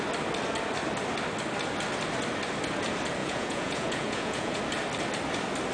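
A large old Jaffa-built engine running: a loud, steady mechanical clatter with fast, even ticking from its moving parts.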